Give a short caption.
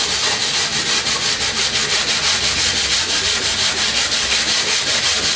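Sandpaper rubbed by hand back and forth over a cabinet door, a steady hiss pulsing in quick, even strokes. This is light sanding along the grain to key the surface for paint.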